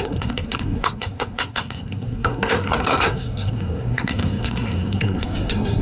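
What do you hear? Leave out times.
Clear plastic blister packaging crinkling and hard plastic action figures and accessories clicking as they are handled, in irregular bursts of small clicks and crackles.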